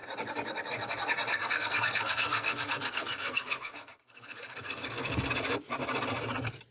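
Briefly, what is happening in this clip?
Sharpening stone on a guided-rod sharpening jig rasping back and forth along a knife's edge, in long continuous runs broken by several short pauses.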